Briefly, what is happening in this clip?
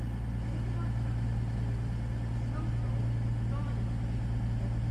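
Grand Central Class 221 Super Voyager diesel-electric unit pulling away from the platform.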